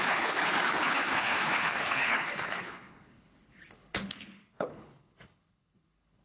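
Audience applauding, dying away about three seconds in. Then two sharp clicks of snooker balls, about half a second apart, as a shot is played.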